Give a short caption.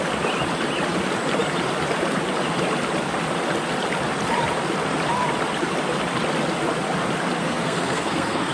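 Shallow rocky stream running steadily over and between boulders: an even, unbroken wash of flowing water.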